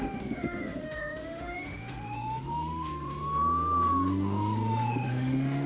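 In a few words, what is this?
police siren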